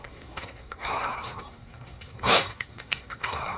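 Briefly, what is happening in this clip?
A black cat licking a lickable paste treat from a squeeze tube: faint wet lapping and small tongue clicks.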